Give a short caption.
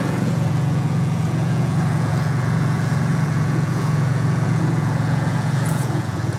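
A 4x4 vehicle's engine running steadily as it drives along.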